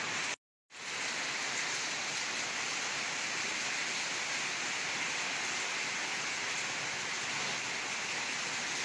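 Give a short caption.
Heavy storm rain pouring onto paved ground and standing water, a loud, steady, dense hiss.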